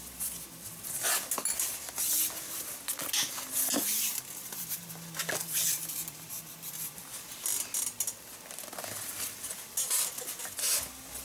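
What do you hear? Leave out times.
Leather lace being pulled and worked through the lace holes of a Rawlings baseball glove during a palm-lace relace. The handling gives irregular sharp scrapes and clicks of leather on leather.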